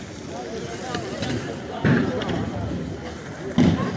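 Background voices of people around the track talking, with no clear words and a louder burst about two seconds in. A single sharp knock near the end is the loudest sound.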